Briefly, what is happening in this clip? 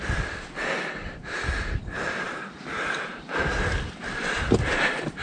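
Light clicks, taps and scrapes of a long-handled dip net's pole and rim knocking against rock as it is worked down into a crevice, with a few low rumbles in between.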